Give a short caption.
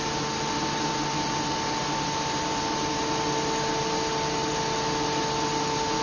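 SCR50M rotary screw air compressor running steadily: a constant mechanical hum with a steady whine over it.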